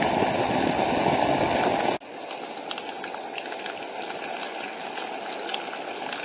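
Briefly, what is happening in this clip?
Bacon strips sizzling in olive oil in an aluminium Trangia mess tin: a steady high hiss with fine crackling.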